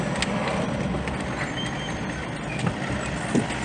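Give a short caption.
Steady engine and road noise inside a moving car, picked up by a windscreen-mounted camera.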